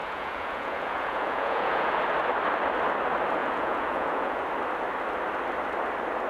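Boeing 747-8F jet airliner's four GEnx turbofan engines roaring loudly as it rolls out on the runway after touchdown. The roar swells about one and a half seconds in, then slowly eases.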